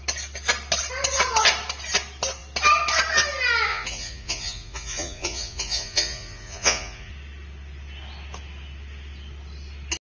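Metal spatula scraping and knocking against a metal wok as thick curry is poured out into a steel bowl: a dense run of clinks and scrapes that thins out after about seven seconds.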